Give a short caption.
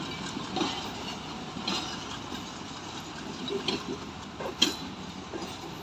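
Passenger coaches of Pakistan Railways' 34 Down Business Express rolling past as the train departs. A steady rumble of steel wheels on track is broken by occasional sharp clicks and clanks.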